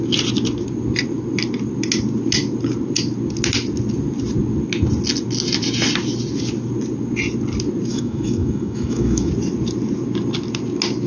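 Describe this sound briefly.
Lego bricks being handled and pressed together.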